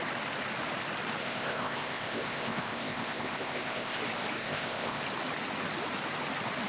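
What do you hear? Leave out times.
Small mountain brook rushing over rocks and splashing down in little cascades, a steady rush of water.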